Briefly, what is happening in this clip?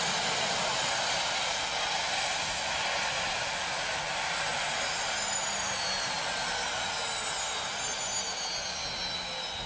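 Pratt & Whitney PT6A-65R turboprop engines of a Shorts 360 running down after shutdown with the propellers feathered.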